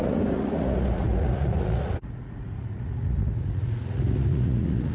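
Steady rumble of road traffic with a low engine hum, cut off abruptly about two seconds in and then continuing.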